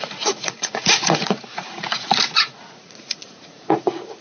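An Apple Magic Trackpad's cardboard box being opened and the trackpad lifted out: a quick run of scrapes, rustles and clicks over the first three seconds, then a single knock near four seconds in.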